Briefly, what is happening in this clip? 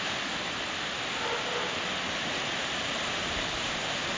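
Rough, wind-driven lake waves churning and breaking in a steady rushing wash.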